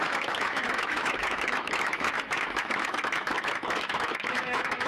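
A group of people applauding, many hands clapping steadily.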